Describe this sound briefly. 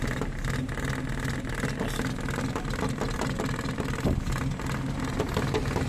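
A motor vehicle's engine running nearby.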